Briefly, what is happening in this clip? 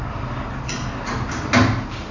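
Handling noise: three short scraping and rubbing sounds as something is worked by hand at a stand.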